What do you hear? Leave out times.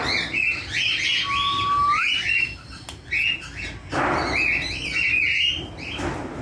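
Many small birds chirping, short high chirps coming in quick clusters over and over.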